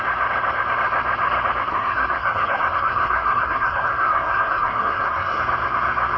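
N-scale model train running on its track: a steady running noise from the wheels and motor, with fast, fine clicking throughout.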